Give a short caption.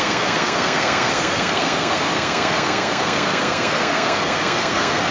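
Steady rush of flowing river water, an even unbroken noise.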